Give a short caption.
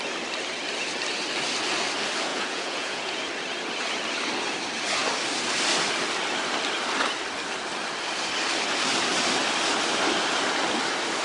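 Rough, stormy sea surf washing against the pier, a steady rushing noise that swells louder a few times.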